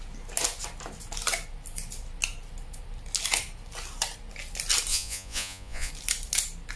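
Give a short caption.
Aluminium foil crinkling and crackling in quick, irregular bursts as it is squeezed and wrapped around a copper-wire armature.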